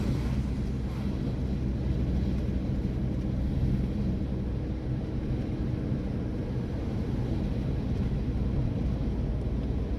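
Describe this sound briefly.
Steady engine and road rumble inside a moving car's cabin, with oncoming vehicles whooshing past now and then.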